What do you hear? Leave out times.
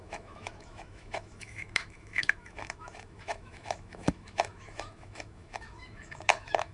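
Hard, dry reddish-brown discs crunched between the teeth close to the microphone: quick clusters of sharp crackles and snaps as each bite is chewed, with short pauses between.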